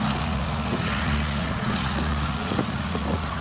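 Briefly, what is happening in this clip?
Three aircraft in quick succession, joined by abrupt cuts. First, a four-engined jet airliner running at takeoff power on a wet runway.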